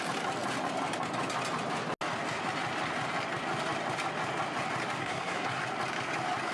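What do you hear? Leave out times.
1928 HSCS K35 tractor's single-cylinder hot-bulb engine running steadily with an even beat, the tractor moving slowly under its own power.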